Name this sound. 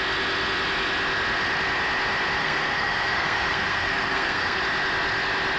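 jigsaw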